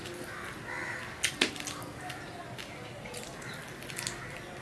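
Eating by hand: fingers mixing rice and curry on a steel plate, with two sharp clicks about one and a half seconds in, then biting into a piece of chicken and chewing.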